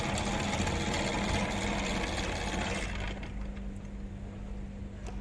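A machine running with a steady hum and a fast, dense rattle; the rattle drops away about three seconds in, leaving the hum.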